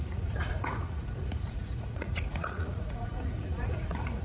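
Sharp, hollow pops of a plastic pickleball being struck or bouncing, four in all, spaced irregularly. The loudest comes about two and a half seconds in. Under them runs a steady low rumble.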